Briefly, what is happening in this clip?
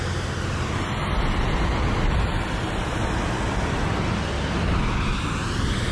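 Pressure-washer spray rinsing a car's hood and windshield.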